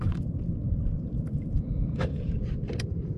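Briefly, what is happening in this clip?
Ambience in a small wooden outrigger boat on the sea: a steady low rumble, with scattered light clicks and taps while a baitfish is being threaded onto a fishing hook by hand.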